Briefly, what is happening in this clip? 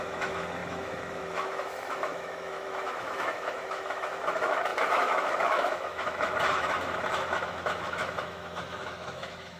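Engine idling with a steady, even hum.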